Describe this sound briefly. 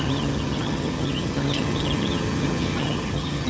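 Electric motor and propeller of a radio-controlled Dynam Beaver floatplane flying overhead.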